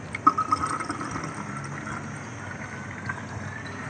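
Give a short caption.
Water poured from one steel bowl into another.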